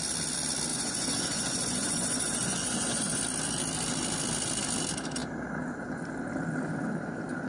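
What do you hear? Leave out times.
Steady high hiss from a Regner tram power unit's gas-fired live-steam boiler.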